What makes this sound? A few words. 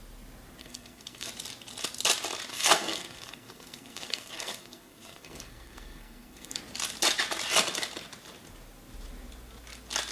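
card pack wrapper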